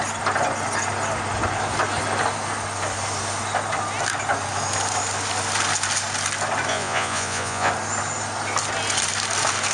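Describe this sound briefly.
Excavator demolishing a wooden house: timber cracking, splintering and crashing down in many sharp breaks, over the steady running of the machine's diesel engine.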